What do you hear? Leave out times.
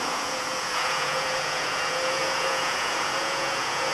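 Steady hiss with a faint wavering hum underneath, the background noise picked up by a security camera's built-in microphone.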